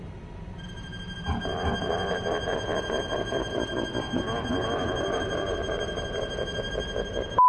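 A steady high-pitched whine over a rough mid-range noise, cut off just before the end by a short, loud single-tone censor bleep.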